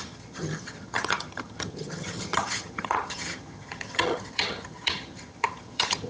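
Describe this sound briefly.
Hard plastic clicks, taps and rubbing from a Flexi retractable dog leash's housing being handled and its top half fitted back on. Irregular clicks throughout.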